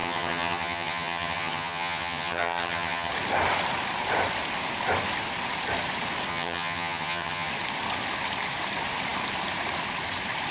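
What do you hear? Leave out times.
Small mountain creek trickling steadily.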